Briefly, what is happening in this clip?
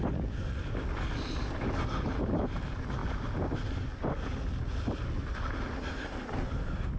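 Wind buffeting the action-camera microphone while a mountain bike rolls fast over a dirt trail, with a steady rumble from the tyres on the ground and frequent knocks and rattles from the bike over bumps.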